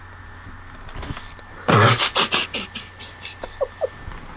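A person's breathy laughter: a short burst of quick huffing pulses about one and a half seconds in, followed by a couple of faint, short giggles.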